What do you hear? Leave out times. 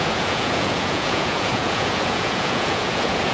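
Flowing river water rushing steadily and evenly.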